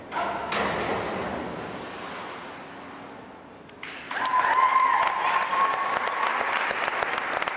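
A diver's entry splash into the pool less than a second in, echoing and fading in a hard indoor pool hall. From about four seconds in, clapping and cheering from teammates, with one long high call held over the applause.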